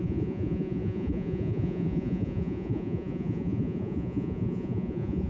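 Steady low rumble of an airliner's engines and airflow, heard inside the passenger cabin.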